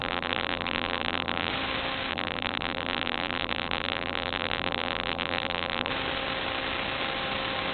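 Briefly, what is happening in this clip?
Steady electrical hum of several tones over an even hiss, the noise of a sewer inspection camera's recording system.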